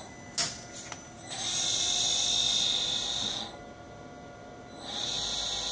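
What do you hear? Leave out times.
Fanuc AC servo motor driven by an A06B-6090-H006 alpha servo amplifier on a test bench, running in repeated cycles up to about 2,500 rpm.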